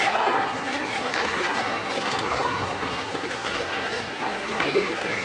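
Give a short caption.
Ice hockey game sounds at rink level: skates scraping the ice, sticks and puck clicking, and players and the bench calling out without clear words.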